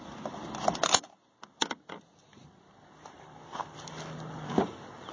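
Clicks and handling noises from the diesel filler cap and fuel door of a Volkswagen Amarok pickup, dropping to near silence about a second in. This is followed by a faint steady background with a few light knocks.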